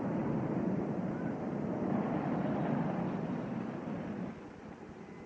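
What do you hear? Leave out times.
Motor vehicle noise, swelling and fading several times as if vehicles are passing.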